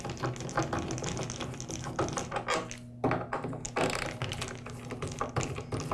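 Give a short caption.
Screwdriver backing out the screws from the plastic top handle of a DeWALT DW705 miter saw: an irregular run of small clicks and taps.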